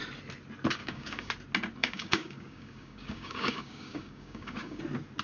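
Scattered plastic clicks and rustling from an XB-866 pocket multimeter and its test leads being handled, with a few sharp clicks about a second in and a quick cluster around two seconds.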